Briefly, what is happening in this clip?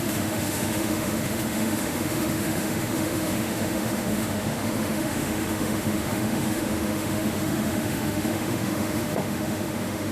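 Green vegetables sizzling as they stir-fry in a frying pan, with a spatula knocking and scraping against the pan a few times, over a steady hum.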